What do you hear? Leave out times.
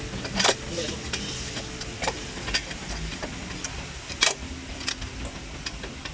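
Scattered light clicks and knocks of metal parts and tools being handled by hand inside a car's wheel arch, around the suspension strut.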